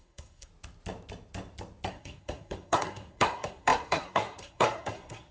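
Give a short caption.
A steel cleaver chopping small raw fish on a round wooden cutting board. A few separate knocks come first.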